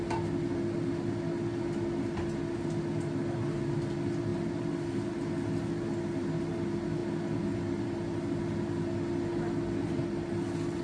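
Steady hum of a running motor, one constant tone with an even hiss over it, and a few faint ticks.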